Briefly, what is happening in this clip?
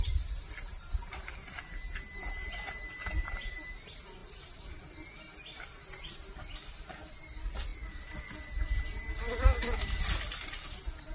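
Insects in a steady high-pitched chorus.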